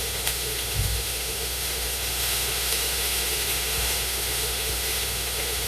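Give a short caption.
Agretti sizzling steadily in hot oil in a non-stick frying pan while a spoon stirs through them.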